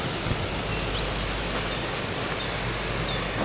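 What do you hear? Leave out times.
Outdoor ambience.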